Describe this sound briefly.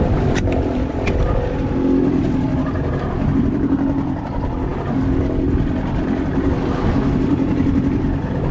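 Boat motor running steadily in reverse, holding the boat in place against a fast wind-and-current drift, with a continuous low hum over water and wind noise.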